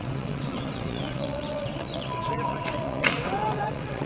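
Outdoor ambience with faint distant voices of people gathering. A short steady tone sounds a little after two seconds, and one sharp snap comes just after three seconds.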